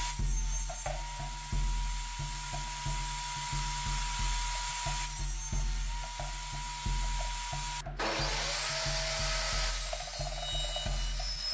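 Table saw running and ripping a board, a steady blade whine over the hiss of the cut that dips briefly in pitch as the blade takes load. The whine breaks off about two-thirds of the way through, and a different sawing sound follows.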